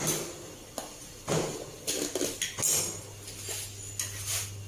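Clinks and knocks of kitchen dishes and utensils being handled and set down, several separate strikes with the loudest a little under three seconds in. A low steady hum comes in at about the same point.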